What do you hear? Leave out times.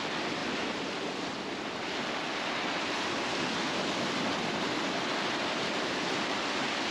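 Sea surf washing onto a beach.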